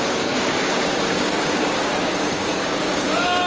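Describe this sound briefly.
Steady, loud running of heavy site machinery: diesel generator sets and the drilling rig used to push gas pipe underground without digging.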